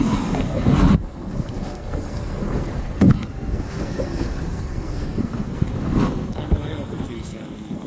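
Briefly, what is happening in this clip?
A kayak being paddled, with strokes and drips of the double-bladed paddle over a heavy, gusting rumble of wind on the camera's microphone.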